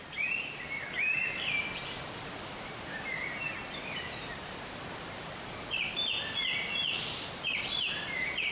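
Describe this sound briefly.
Wild birds calling and singing: scattered short whistles and chirps.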